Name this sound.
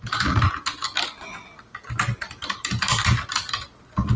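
keyboard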